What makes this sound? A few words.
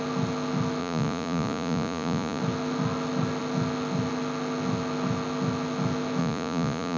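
electrical hum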